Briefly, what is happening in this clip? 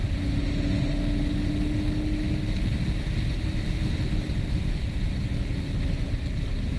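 A vehicle's engine running steadily while under way, its pitch drifting slowly up and down with the revs, over heavy rumble and wind noise.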